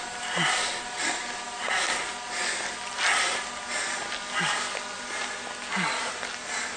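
A person breathing hard, one loud breath roughly every second and a half, over the steady hum of a camera drone's propellers.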